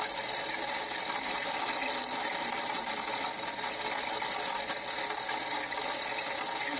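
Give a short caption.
A small machine running with a fast, continuous mechanical clatter that stays even throughout.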